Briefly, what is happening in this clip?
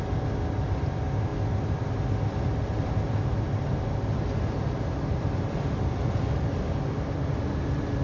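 Car cabin noise while driving: a steady low rumble of engine and tyres on the road, with a faint even hum over it.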